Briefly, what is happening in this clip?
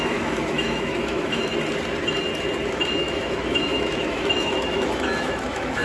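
O gauge model freight train rolling on three-rail track: a steady rumble of wheels on the rails.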